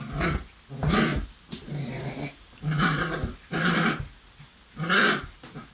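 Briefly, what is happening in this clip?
Irish setter puppy growling in play while tugging on a rope ring toy.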